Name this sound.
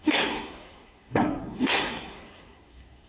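strikes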